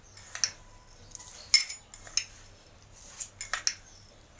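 Metal spoon clinking against the dishes as sugar is spooned into a steel mixer-grinder jar: a few separate clinks, the loudest a little under two seconds in.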